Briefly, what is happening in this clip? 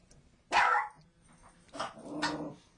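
A dog barks.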